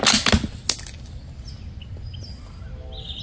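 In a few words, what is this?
rifle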